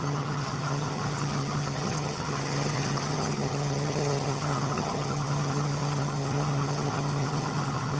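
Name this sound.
outboard motor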